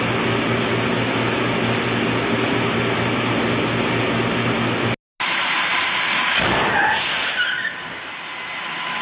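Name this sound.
machine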